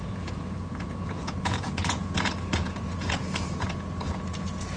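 Sparse, irregular clicks of computer keys, with a small cluster about two seconds in, over a faint steady electrical hum.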